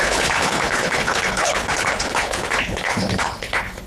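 Audience applauding, many hands clapping, the clapping thinning out and fading away near the end.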